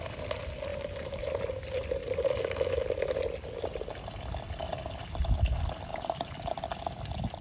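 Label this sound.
water pouring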